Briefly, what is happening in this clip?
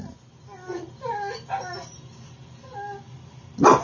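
Dogs whining, yipping and grumbling in short calls that bend up and down.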